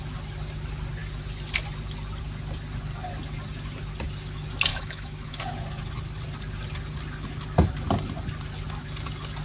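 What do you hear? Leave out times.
Shallow water in a plastic tray lapping and dripping as a bowl is dipped and lifted among koi fry.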